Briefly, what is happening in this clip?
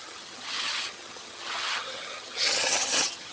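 A man slurping thick yakisoba noodles in about half a dozen short, airy slurps.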